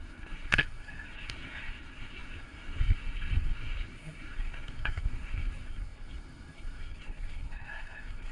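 Mountain bike rolling fast down a rocky forest singletrack, heard from a helmet camera: a steady low rumble of tyres and wind with rattles and knocks from the bike over rocks and roots. There is a sharp knock about half a second in and a short squeal near the end.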